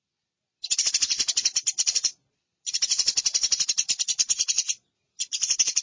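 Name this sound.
sparrow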